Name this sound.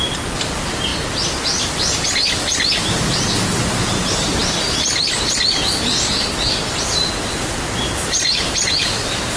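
bird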